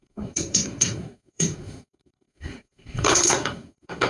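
Casino chips clicking as they are picked up and moved on a felt craps layout: several separate light clicks, then a louder clatter of chips near the end.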